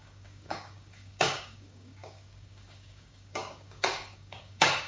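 About five short, sharp clicks and taps, irregularly spaced, from fingers picking and peeling a strip of tape off a candy-filled heart container.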